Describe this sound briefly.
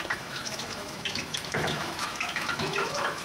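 Battered green chili pakoras sizzling in hot oil, a steady fine crackle, with a few louder knocks as metal tongs turn them in the aluminium pot.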